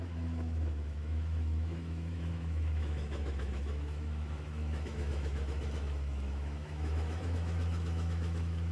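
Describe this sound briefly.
Tata Hitachi EX200 excavator's diesel engine running hard under digging load, a loud steady low hum with clatter and rattle over it. The sound breaks off and resumes abruptly at several edit cuts, and is somewhat quieter after the first one.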